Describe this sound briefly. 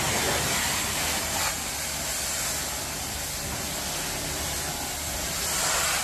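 High-pressure water jet from a self-service car wash spray lance, a steady hiss as it sprays the car's bodywork and the wet floor.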